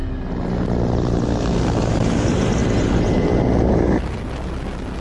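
Helicopter engine and rotor noise, loud and steady. About four seconds in it cuts off abruptly and gives way to a quieter, lower drone.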